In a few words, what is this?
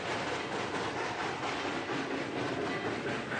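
steam locomotive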